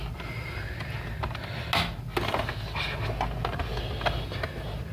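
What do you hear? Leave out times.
Plastic clips of an Avita Essential 14 laptop's bottom cover clicking as the panel is pried and pressed loose.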